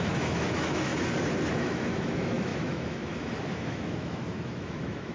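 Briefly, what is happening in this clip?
Freight train's gondola cars rolling past, their wheels clattering steadily over the rails.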